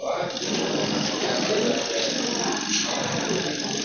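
Steady mechanical whirring and rattling of a tool fastening the metal rods and bolts on a carved wooden coffin. It starts just after the beginning and runs evenly, breaking off just before the end, over background voices.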